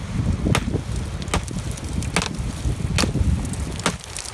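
Hammer blows, six sharp strikes at an even pace of a little more than one a second, each with a brief high ring, breaking up something to make fishing bait.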